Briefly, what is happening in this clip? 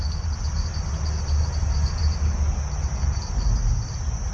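Steady high insect chirping, a pulsing cricket-like trill, over a continuous low rumble that is the loudest sound throughout.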